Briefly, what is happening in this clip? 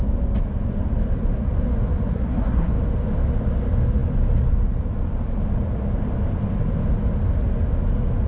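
Mercedes Actros truck on the move: a steady low rumble of engine and road noise with an even hum over it.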